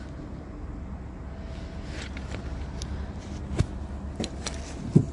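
Low steady rumble with a scattered series of short light clicks and taps, mostly in the second half, from a handheld phone being moved about.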